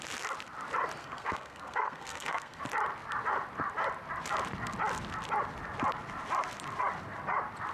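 German shepherd barking steadily at a protection-training helper, about two barks a second, as it guards him after releasing the sleeve.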